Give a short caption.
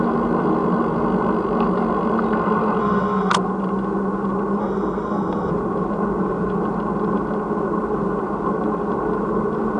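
Steady noise of a bicycle ride heard through a bike-mounted action camera's microphone: tyre and wind noise over a steady low hum.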